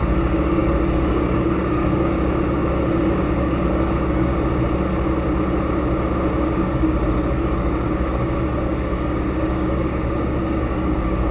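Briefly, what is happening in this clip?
Zlin Z-37A Čmelák's nine-cylinder Walter M462 radial engine and propeller running steadily in flight, heard from inside the cockpit.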